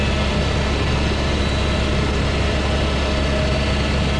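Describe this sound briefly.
Helicopter in flight heard inside the cabin.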